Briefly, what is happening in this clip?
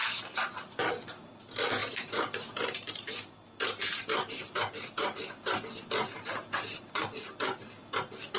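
Scissors cutting through paper pattern, a run of quick snips with the paper rustling and crinkling, broken by a few short pauses.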